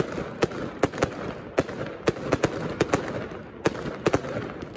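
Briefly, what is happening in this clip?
Castillo aerial fireworks display by Pirotecnia Turis.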